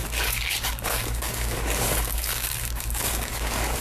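A crinkly bag being rummaged through by hand: continuous irregular crinkling and rustling, with one louder crackle about a second in.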